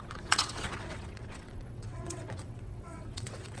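Plastic zip-top bag crinkling as it is handled, with a sharp crackle about half a second in and lighter crackles after.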